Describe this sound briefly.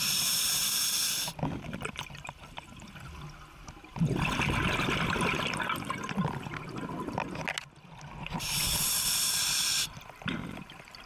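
Scuba breathing underwater.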